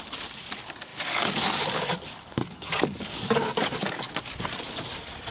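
Cardboard being handled and folded: scraping and rustling, with a few sharp knocks around the middle.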